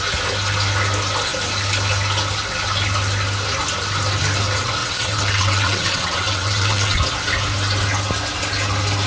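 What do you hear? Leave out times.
Aquarium water circulating: a steady rush of water from the tank's circulation pump.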